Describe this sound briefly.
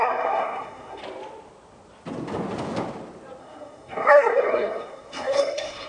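A dog barking repeatedly.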